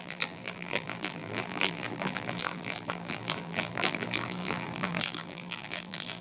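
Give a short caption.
Two people eating a meal of kimchi and fried mackerel: chewing and mouth sounds, with many irregular clicks of chopsticks against bowls and plates. A low steady hum runs underneath.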